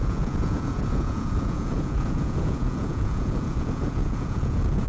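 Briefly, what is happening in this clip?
Loud, steady wind buffeting on the microphone, with the single-cylinder engine of a 2016 KLR650 running at freeway speed underneath, a faint steady engine tone.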